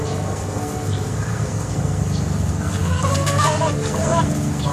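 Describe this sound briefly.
Backyard chickens clucking.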